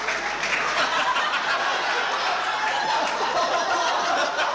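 Theatre audience laughing and clapping, with voices mixed in.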